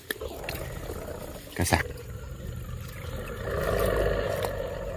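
Water sloshing and splashing, with a sharp splash or knock about two seconds in.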